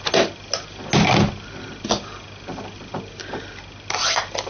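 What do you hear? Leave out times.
Plastic ink pad cases being closed and set down: a series of separate sharp clicks and knocks, scattered irregularly, with short pauses between them.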